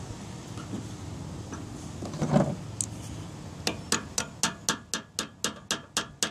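Pliers used as a hammer, tapping steadily, about four light metallic taps a second from about four seconds in, driving the pushrod pin into a new clutch master cylinder. A single dull knock comes about halfway through.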